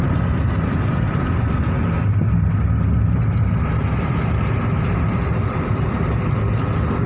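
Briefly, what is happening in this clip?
Steady car engine and road noise heard from inside the cabin while driving: a constant low hum with a faint steady whine above it.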